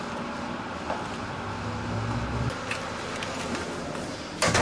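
A door pushed shut with a loud bang near the end, over steady background rumble.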